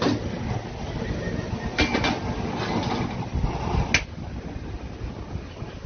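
Gas wok burner running with a steady low rumble. A few sharp knocks come through it: one just after the start, a cluster about one and a half seconds in and a louder single one about three and a half seconds in, after which the rumble is quieter.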